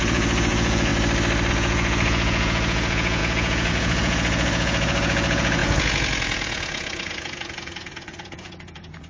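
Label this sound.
tractor engine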